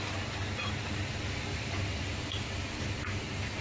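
Three light clinks of kitchenware, about a second apart at irregular spacing, over a low steady hum.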